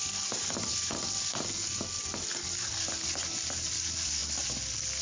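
Small Egyptian sausage links and garlic cloves sizzling in hot oil in a frying pan: a steady hiss with many scattered pops and crackles.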